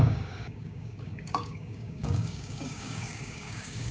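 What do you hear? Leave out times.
A few knocks of kitchen handling.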